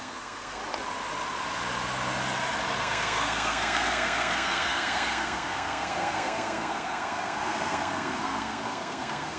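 Road traffic noise: a motor vehicle's engine running nearby with a low hum, swelling about one and a half seconds in and then holding steady.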